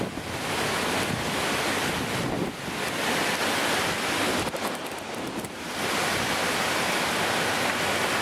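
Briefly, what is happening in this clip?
Heavy rain pouring and strong wind gusting through trees in a severe storm: a steady loud rushing hiss.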